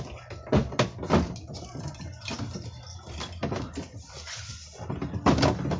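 The washing machine's plastic cabinet and base being handled and seated: a string of knocks, clicks and scrapes, with the sharpest knocks about a half and one seconds in and another cluster near the end.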